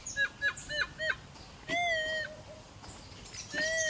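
Minelab CTX 3030 metal detector sounding as its coil sweeps over a mineralized brick with a coin beneath: a quick run of short tones that rise and fall in pitch, then two longer wavering tones about two and four seconds in. The tester reads the result as no coin found.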